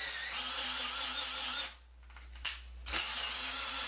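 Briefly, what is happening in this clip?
Power drill turning an STI thread tap into a drilled 1/4-20 hole in a metal part: a steady motor whine with a wavering pitch.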